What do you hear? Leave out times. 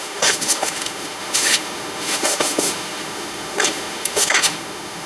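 Paper and craft materials being handled on a tabletop: a few short rustles and scrapes.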